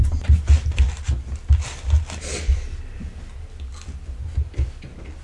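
Pop-Tart pastries being handled, broken and bitten, with crumbly tearing, chewing and irregular light knocks on the wooden table that carry into the microphone standing on it.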